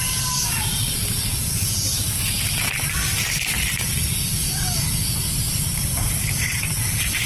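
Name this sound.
rooster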